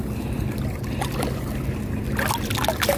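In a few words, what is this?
water splashing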